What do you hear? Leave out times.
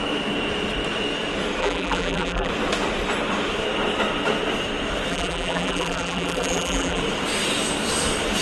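Alstom-built R160A New York City subway train running along the track.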